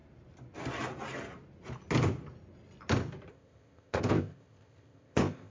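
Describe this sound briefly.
Metal parts of a TH350 automatic transmission being handled and set down on a steel bench during teardown: irregular clanks and knocks throughout.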